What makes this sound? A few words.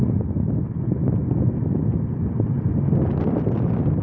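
rumble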